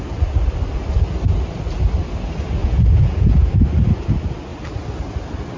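Wind buffeting the microphone in uneven low gusts that grow stronger about halfway through, over a faint steady outdoor hiss.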